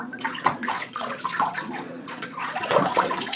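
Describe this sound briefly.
Water splashing in a sink as a face is rinsed with handfuls of water under a running tap, in irregular splashes.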